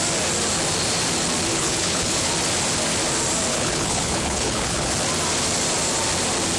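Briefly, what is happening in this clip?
Jet engine of a jet-powered show vehicle running at full power with its afterburner lit, a loud, steady rushing roar as its exhaust flame burns a car.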